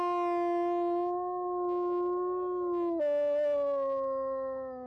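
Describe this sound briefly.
Wolf howling.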